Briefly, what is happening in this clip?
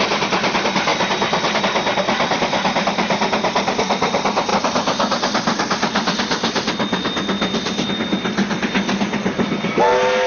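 Steam locomotive KA 945 working a passenger train past, with its carriages rolling on the rails as a steady noise.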